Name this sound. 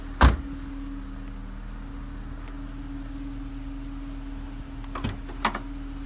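car door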